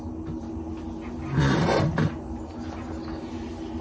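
A man drinking beer from a glass, with one short breathy burst, like a sigh or an exhale after the sip, about one and a half seconds in. A faint steady low hum sits underneath.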